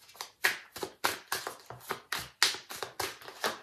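Tarot cards shuffled by hand, a faint run of quick card snaps and taps, about five a second.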